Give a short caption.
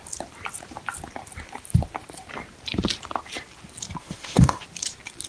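A seven-month-old Hamiltonstövare hound chewing and biting a raw chicken leg quarter, thawed and softened with boiling water: irregular sharp clicks and snaps of teeth on meat.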